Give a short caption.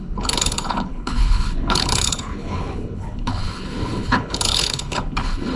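Socket ratchet clicking as the oil filter housing cap on a Jeep Pentastar V6 is wound down and tightened.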